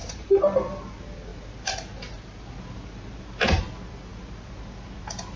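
Three sharp computer mouse clicks, about two seconds apart, the middle one the loudest, with a faint room hush between them.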